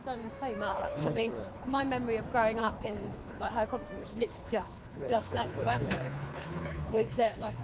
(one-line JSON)
{"title": "Efford Walk Two: Regeneration - Regeneration", "date": "2010-09-24 17:29:00", "latitude": "50.39", "longitude": "-4.11", "altitude": "90", "timezone": "Europe/London"}